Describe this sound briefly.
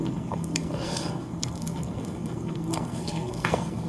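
Close-up eating sounds of chicken biryani eaten by hand: scattered chewing, lip-smacking and mouth clicks, with soft sounds of fingers mixing rice on the plates. A low, steady hum runs underneath.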